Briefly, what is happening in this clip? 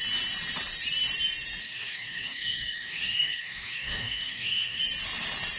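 Tropical forest insects droning steadily at two high pitches.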